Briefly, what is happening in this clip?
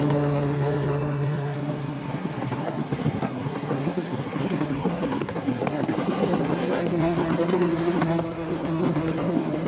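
Outboard motors of bass boats running at speed across the water: a steady engine drone.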